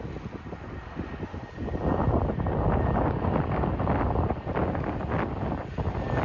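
Lockheed C-130 Hercules's four turboprop engines running as it comes in low on approach, growing louder about two seconds in. Wind buffets the microphone throughout.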